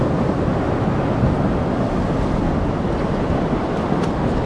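Steady rush of sea surf along a rocky shore, with wind buffeting the microphone; a couple of faint ticks come about four seconds in.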